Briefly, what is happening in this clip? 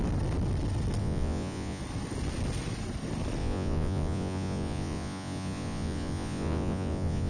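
Kawasaki KLR650's single-cylinder four-stroke engine running while the motorcycle is ridden, with wind buffeting the microphone.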